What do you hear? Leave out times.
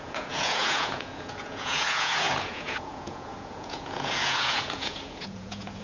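Rotary cutter rolling through folded layers of fabric on a cutting mat.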